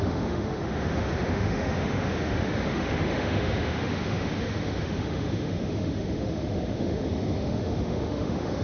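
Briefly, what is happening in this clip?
Ocean surf breaking and washing up a sandy beach: a steady rumble of surf.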